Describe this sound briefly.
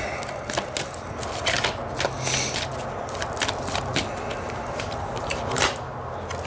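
A deck of tarot cards being shuffled by hand, the cards sliding and slapping together in irregular quick clicks and scrapes.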